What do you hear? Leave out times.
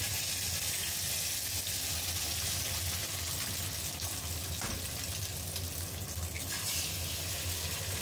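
Thick slices of meat sizzling steadily in hot oil in a cast iron skillet, with a couple of light knocks.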